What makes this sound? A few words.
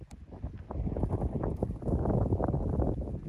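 wind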